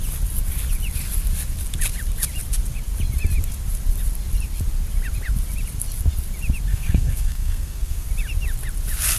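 Muscovy ducklings peeping as they forage: many short, high peeps scattered through, over a steady low rumble. A brief hiss comes near the end.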